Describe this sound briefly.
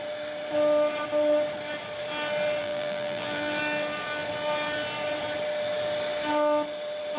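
CNC wood router's spindle running with a steady high whine while its bit carves a relief pattern into a wooden door panel, over the hiss of the cut.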